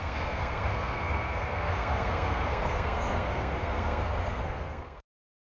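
Four-engined Boeing 747 airliner landing: steady jet-engine noise with a heavy low rumble as it touches down and rolls out along the runway. The sound cuts off suddenly about five seconds in.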